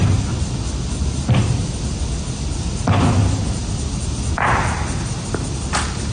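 Honor guards' boots stamping hard on the stone platform during a ceremonial drill: four loud stamps about a second and a half apart, each ringing briefly, followed near the end by lighter clacks.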